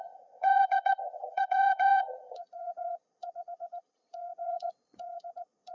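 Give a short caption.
Morse code (CW) tones from a portable amateur radio transceiver: two signals at slightly different pitches take turns, as in a contact exchange.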